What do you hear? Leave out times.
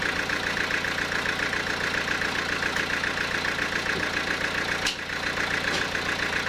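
Large band sawmill running steadily.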